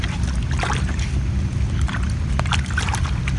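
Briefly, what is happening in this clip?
Muddy puddle water sloshing and splashing as hands scrub a fossil megalodon tooth clean, in short irregular splashes.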